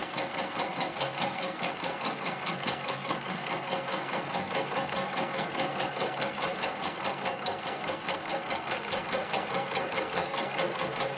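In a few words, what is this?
sewing machine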